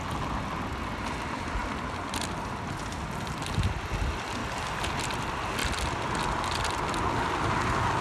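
Bicycle rolling over wet pavement: a steady rush of tyre noise and wind on the microphone, with a few short rattles and knocks from the bike over bumps, growing louder near the end.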